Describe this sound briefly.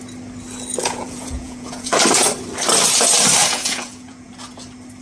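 Metal tweezers and small tools clinking and tapping on a workbench during soldering, over a steady low hum.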